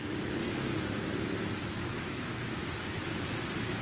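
Steady low rumble of truck engines and traffic.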